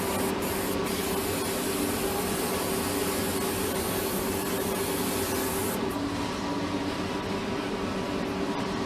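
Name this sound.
air hiss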